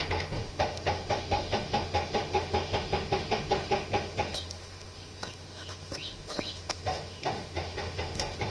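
A chicken clucking in a fast, even run, about four clucks a second, for the first half. Then sharp clicks of a metal spoon against a cooking pot, with fainter clucking again near the end.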